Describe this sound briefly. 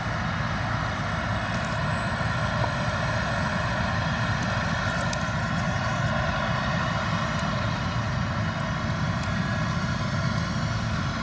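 Claas Lexion combine harvester working through standing wheat: a steady drone of engine and threshing machinery with a many-toned hum.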